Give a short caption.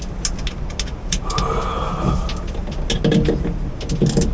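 Wires and metal crimp connectors being handled and pushed on at the windlass solenoid terminals: scattered light clicks, knocks and rustling over a low steady hum.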